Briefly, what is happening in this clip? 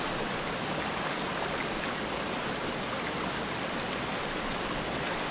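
Fast-flowing river water rushing steadily, an even wash of water noise.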